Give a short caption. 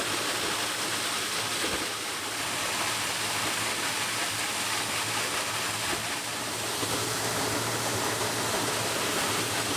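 Plastic-bottle recycling machinery running steadily, with water rushing through the flake-washing line.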